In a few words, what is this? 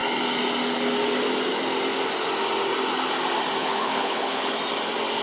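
engine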